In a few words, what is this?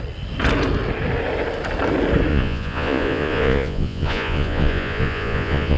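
bicycle tyres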